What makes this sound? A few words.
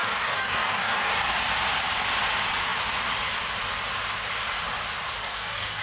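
cricket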